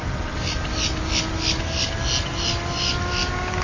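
Distant RC airplane's electric motor (Power 46 brushless) and propeller, a faint drone slowly rising in pitch, over a low rumble. A quick series of high chirps, about three or four a second, runs through the middle.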